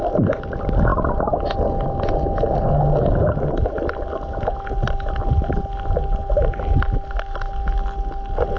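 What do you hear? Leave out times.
Underwater sound on a night dive: water gurgling and bubbling around the camera, with scattered clicks.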